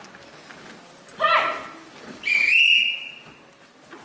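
High-pitched kiai shouts from young karate competitors performing kata: a short falling cry about one and a half seconds in, then a higher cry held for about a second.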